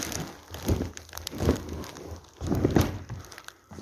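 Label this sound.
plastic bag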